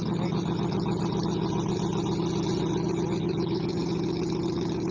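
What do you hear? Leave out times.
Miniature model V-engine running steadily at an even speed.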